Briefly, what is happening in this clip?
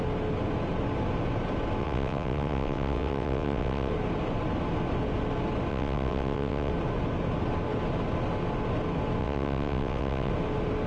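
Flexographic label printing press running at speed with a cast-and-cure holographic unit fitted: a loud, steady mechanical noise with a constant whine in it.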